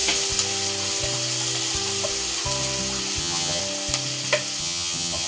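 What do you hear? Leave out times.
Shallots, garlic and ginger sizzling in hot oil in a stainless steel pot, stirred with a wooden spatula that scrapes and taps against the pot.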